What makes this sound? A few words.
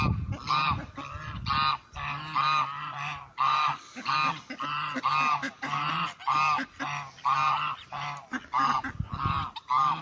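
goose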